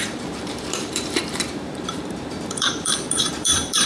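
Metal utensil clinking against a ceramic bowl while mixing pancake batter: a sharp knock at the start and a few scattered taps, then, from about three seconds in, quick even beating at about four strikes a second.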